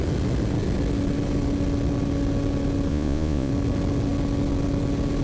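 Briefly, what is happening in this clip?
Kawasaki Ninja ZX-10R's inline-four engine running at steady high revs under loud rushing wind noise.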